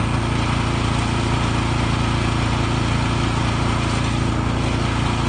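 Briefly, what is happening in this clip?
A 14 hp wood chipper's single-cylinder petrol engine running steadily at working speed.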